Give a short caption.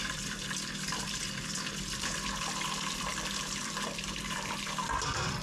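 Fish stock being poured from a pot through a strainer into another pot, a steady pour of liquid.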